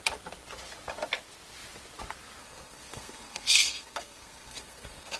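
Handling noise from an RC monster truck and its knobby rubber tires on a wooden tabletop: scattered light clicks, taps and rubbing, with a short hissy rustle about three and a half seconds in.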